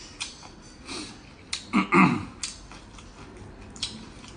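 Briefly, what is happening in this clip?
A person eating a spicy hot pot up close: steady chewing with many small wet mouth clicks, and a few slurps of noodles and broth.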